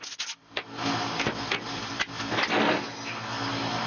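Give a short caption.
Small handheld electric grinder working steel plate.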